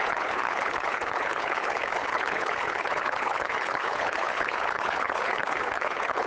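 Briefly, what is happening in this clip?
A crowd applauding, many hands clapping steadily and densely.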